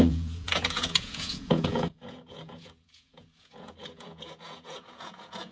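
A sharp knock with a ringing tone, then rapid rasping strokes of a hand tool working, loud at first and quieter for the last few seconds.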